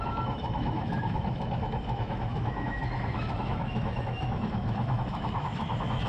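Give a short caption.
1920-built Albert Barnes 4-4-2 miniature steam locomotive running along 15-inch gauge track: a steady, loud running rumble with fine clattering of wheels on rail.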